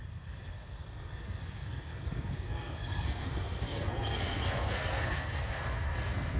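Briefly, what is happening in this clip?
Jet engines of a Mitsubishi CRJ-700 regional jet at takeoff power on its takeoff roll: a rumble with a high engine whine that grows louder as the jet passes.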